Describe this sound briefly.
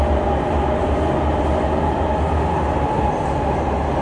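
Kawasaki C151 metro train heard from inside the car as it pulls away.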